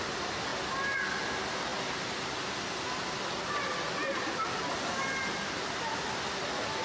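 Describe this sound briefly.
Steady rushing background noise with faint, indistinct voices of people nearby.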